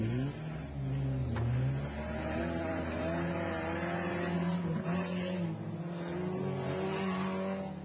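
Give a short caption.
Car engines racing hard on a dirt course, revving up and dropping again and again as the cars accelerate, lift and turn.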